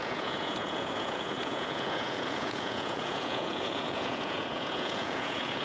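Handheld gas torch burning with a steady rushing hiss as it sears the cheese topping.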